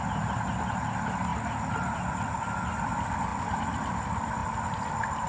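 Insects chirping steadily in a field chorus, one of them in a fast, even pulse.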